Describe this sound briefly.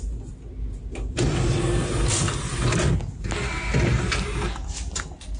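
A LaserDisc being handled and loaded into a LaserDisc player: a series of clicks and clunks.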